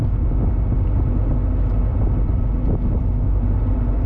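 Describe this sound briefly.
Boat underway at steady speed: a constant engine drone under the rush of water along the hull, with wind on the microphone.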